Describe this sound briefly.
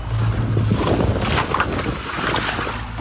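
Mercury outboard motor running steadily with the boat under way, water rushing in the wake and wind on the microphone.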